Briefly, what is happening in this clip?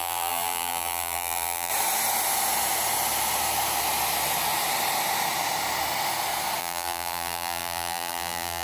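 Electric 'turbine' of a scale RC pulling tractor, made from electric motors on 4S power to mimic a gas turbine, running with a steady turbine-like whoosh and high hiss.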